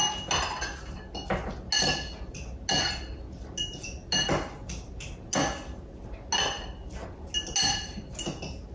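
A metal fork clinking against a small glass bowl while mashing avocado and hard-boiled egg together. The sharp, ringing clinks come irregularly, roughly once or twice a second, with one louder strike near the end.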